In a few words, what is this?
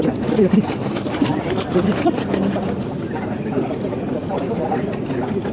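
speech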